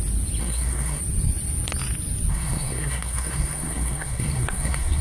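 Outdoor field ambience: wind rumbling on the microphone under a steady high-pitched drone, with two sharp clicks, one about one and a half seconds in and one about four and a half seconds in.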